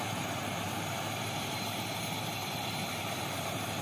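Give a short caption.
Railway ballast cleaning machine working on the track: its diesel engines and conveyors keep up a loud, steady mechanical din without a break.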